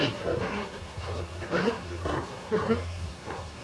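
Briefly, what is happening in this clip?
A litter of Duroc and white piglets grunting as they crowd and feed at a dish, many short calls overlapping.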